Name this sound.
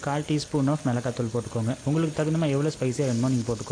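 frying food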